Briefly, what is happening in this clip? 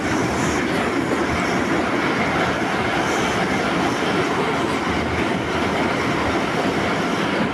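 Moscow metro 81-714.5M car running, heard from inside the passenger saloon.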